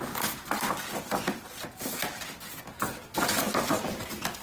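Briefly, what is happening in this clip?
Paper and ribbon rustling and crinkling as a shopping bag and gift box are unwrapped by hand, with scattered light taps and clicks.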